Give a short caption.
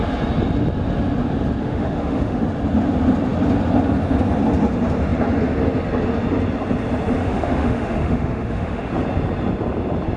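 Passenger train hauled by a Siemens ER20 (class 223) diesel-electric locomotive rolling past: the locomotive's diesel engine runs steadily as it draws near.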